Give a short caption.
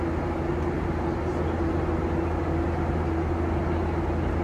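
Steady cabin noise of a Boeing 737-800 in flight, heard from a window seat: the drone of its CFM56-7B turbofan engines and rushing airflow, with a low hum and a steady tone.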